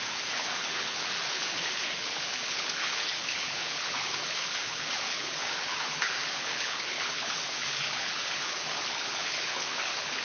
Antoniusschacht, Zürich, Schweiz - Tunnelbau S-Bahn
Zürich, Switzerland, December 1987